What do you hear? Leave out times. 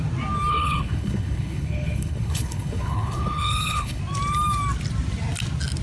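Macaque coo calls.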